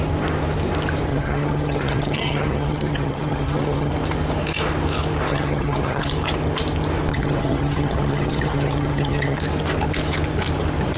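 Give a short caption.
Close-up eating sounds: chewing and biting with many sharp, irregular mouth clicks and short crackles, and fingers mixing soft khichdi on a plate, over a steady low hum.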